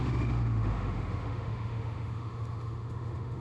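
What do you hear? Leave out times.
City buses in street traffic: one bus passes.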